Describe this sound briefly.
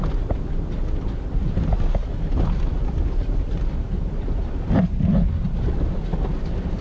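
Wind buffeting the microphone over the low rumble of a vehicle moving slowly along a rough, rocky gravel track.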